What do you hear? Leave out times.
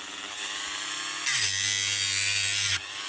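Engraving rotary tool with a grinding stone running at low speed.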